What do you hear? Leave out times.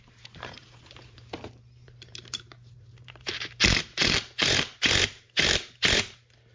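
Hands working on a removed blower motor and its mounting band on a plastic drop sheet: rustling plastic, metal clinks, knocks and scrapes.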